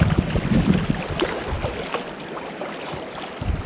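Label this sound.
wind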